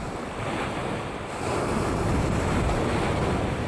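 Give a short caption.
Ocean surf washing against a boulder seawall.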